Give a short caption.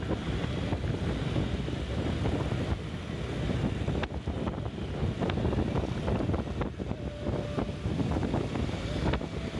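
Road and traffic noise heard from a motorbike riding at speed, with wind buffeting the microphone.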